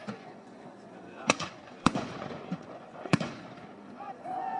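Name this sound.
musket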